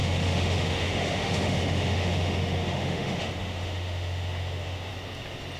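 E26 series Cassiopeia sleeper coaches rolling away on the rails, their running noise fading steadily as the tail car recedes.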